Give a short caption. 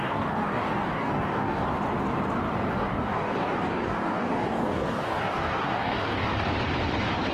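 Airbus A380's four jet engines on final approach, touchdown and rollout.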